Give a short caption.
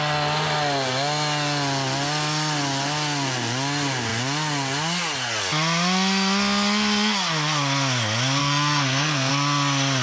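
Stihl MS170 two-stroke chainsaw at high revs cutting through logs. The engine note repeatedly sags under load and picks back up as the chain bites and clears.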